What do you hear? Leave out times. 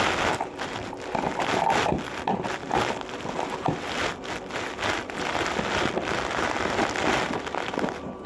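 A puppy chewing and biting on a dried meat chew stick.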